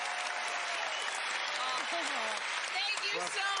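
Studio audience applauding, with voices calling out over the steady clapping.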